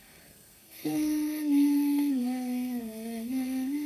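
A person humming one long held note, starting about a second in; the pitch steps down partway through and rises slightly near the end.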